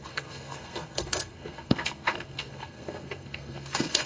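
Eating sounds: irregular clicks and taps of a plastic spoon against a clear plastic takeaway food tray, with close-miked chewing.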